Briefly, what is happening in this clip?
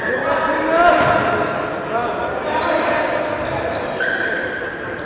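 Indoor futsal match: the ball being kicked and bouncing on the sports-hall floor amid players' shouts and calls, all echoing in a large hall.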